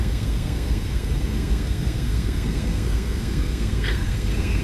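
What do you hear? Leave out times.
Steady cabin noise inside a Boeing 737-800 airliner on approach: its CFM56-7B turbofan engines and the airflow make an even, low noise, with a few faint ticks from the cabin.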